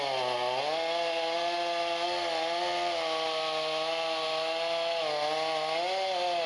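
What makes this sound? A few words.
chainsaw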